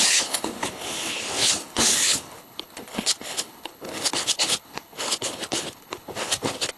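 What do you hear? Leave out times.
Yellow plastic spreader scraping fine putty thin across a car bonnet, in short, irregular strokes with a few louder scrapes.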